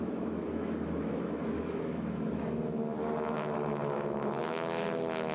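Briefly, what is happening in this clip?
Five North American SNJ/T-6 Texans, each with a Pratt & Whitney R-1340 nine-cylinder radial engine, flying over in formation.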